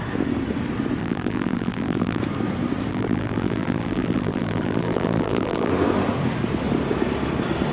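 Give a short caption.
Outdoor street noise with a steady low rumble of road traffic.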